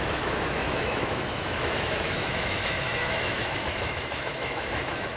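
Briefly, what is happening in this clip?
Double-stack intermodal container train rolling steadily past, its steel wheels rumbling and clattering over the rails, with thin steady wheel squeal from the sharp curve.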